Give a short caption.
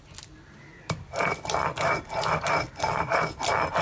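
Stone roller of a hand grinding stone rubbing back and forth over the flat stone slab, grinding soaked urad dal and ginger into a coarse vada batter.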